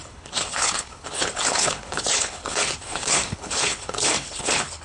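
Paper dollar bills being counted by hand one at a time, each bill giving a short crisp rustle, about three a second.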